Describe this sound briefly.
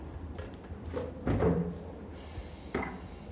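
A few scattered light knocks and clatters as a toddler handles small household objects (plastic combs, bottles) on a hard stone window sill.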